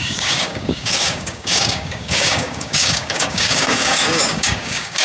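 Irregular metallic clicks and knocks of hand tools working bolts on a galvanized steel conveyor trough, with men's voices talking low.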